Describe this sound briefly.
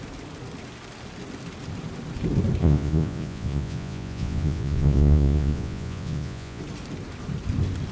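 Heavy rain falling steadily as a constant hiss.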